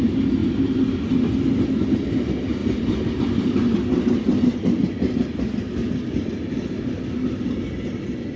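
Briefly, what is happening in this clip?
Freight train hauled by an E494 electric locomotive passing through at speed, its empty intermodal flat wagons rumbling and rattling along the rails.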